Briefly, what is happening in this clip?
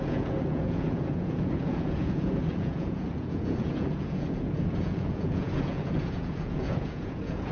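Vintage streetcar running along the track, heard from inside the car: a steady rumble of wheels on rail and rattling body.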